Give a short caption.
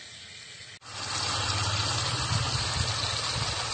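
Chicken kosha frying in oil and masala in an iron wok.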